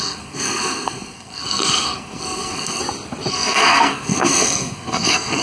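A person breathing in and out through the nose close to the microphone, a series of soft breaths, with two sharp clicks in the last two seconds, the second one the loudest.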